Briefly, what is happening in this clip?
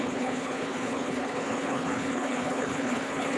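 JCB crawler excavator's diesel engine and hydraulics running steadily under load, a constant drone with a steady hum, as the arm swings round and lowers the bucket into the soil.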